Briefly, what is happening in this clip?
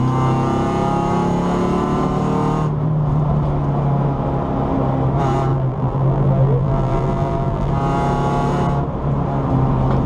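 Race car engine running hard, heard from inside the stripped, roll-caged cabin.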